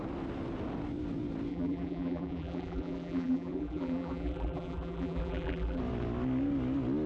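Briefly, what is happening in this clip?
Racing engine running hard, its pitch rising and falling again and again as it revs up and drops back.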